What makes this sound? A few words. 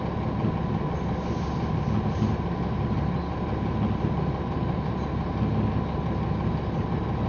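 bus engine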